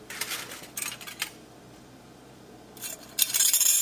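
Small metal objects clinking as they drop into a glass dish on a kitchen scale: paper clips and wire whisk balls, in two bursts of rattling clinks, one about half a second in and a denser one near the end.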